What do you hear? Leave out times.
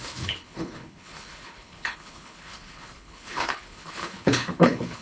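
Metal spreader parts clinking and knocking on a wooden workbench while being unpacked from plastic wrapping, with the wrap rustling.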